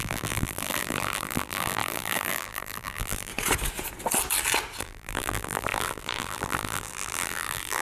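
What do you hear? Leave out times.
A paper mailing envelope being torn open by hand.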